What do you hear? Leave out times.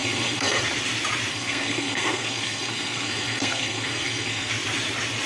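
Chicken and pineapple slices sizzling in sauce in a frying pan, with a metal spoon clinking against the pan now and then as the sauce is spooned over the meat.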